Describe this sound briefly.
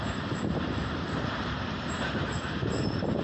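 Jaffer Express passenger train running on the rails, heard from the side of a coach: a steady rumble of wheels on track mixed with rushing air, slowly getting quieter as the train slows on its approach to the station.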